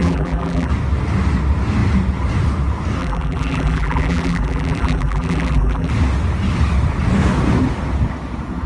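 An ICE high-speed train runs through the station at speed close by, making a loud rushing, rolling noise over a deep rumble. A faint pulse comes about twice a second as each car goes by, and the sound fades near the end as the rear power car passes.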